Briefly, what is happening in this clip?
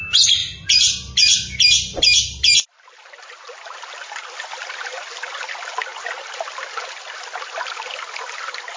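Eurasian magpie chattering: a quick rattle of harsh, rough notes.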